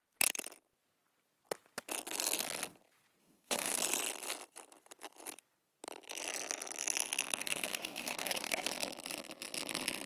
Chemin de sous le Crêt, Châtel, Francia - Scraping frozen ice
Zoom H4N Pro hold closely to the hard surface of snow, scraping it with a piece of it